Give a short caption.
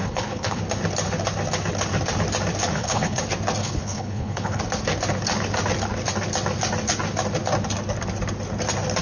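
Wire balloon whisk beating egg-yolk sabayon in a stainless steel bowl: a fast, steady run of clicks and scrapes as the wires strike the metal, while the yolks are whisked over boiling water to thicken. A steady low hum runs underneath.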